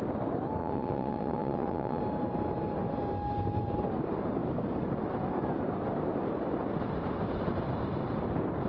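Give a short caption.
Strong rushing wind on the microphone of a paraglider's camera during steep spiral turns.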